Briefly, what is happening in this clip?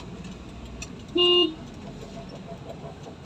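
Steady road and engine rumble inside a moving car's cabin.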